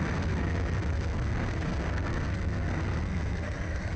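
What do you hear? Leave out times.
DJI Phantom quadcopter's four propellers and motors heard from its own onboard camera: a loud, steady low drone with a faint higher hum and wind on the microphone.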